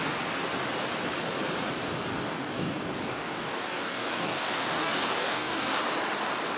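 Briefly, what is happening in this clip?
Heavy surf from a rough, wind-driven sea breaking and washing over a stone seafront promenade.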